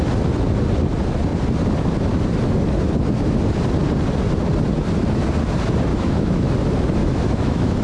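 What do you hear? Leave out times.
Steady road and wind noise from a car driving, a low, even rumble.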